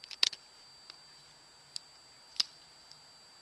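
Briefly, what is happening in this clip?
Light clicks and taps from handling small plastic gear.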